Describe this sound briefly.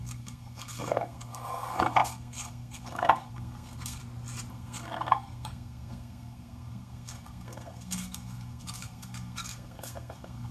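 An Amazon parrot's beak and claws clicking and scratching on metal cage bars and a hard floor, in short irregular clicks and scrapes.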